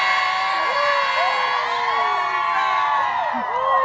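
A crowd of young people cheering and whooping together, many voices shouting at once.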